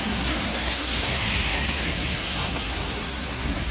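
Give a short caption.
Heavy rain falling in a city street mixed with road traffic.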